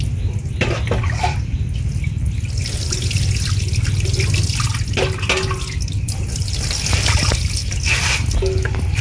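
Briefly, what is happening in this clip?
Water poured from a plastic dipper splashing over a baby monkey and dripping and trickling off a plastic stool onto wet concrete, with scattered small clicks and splashes.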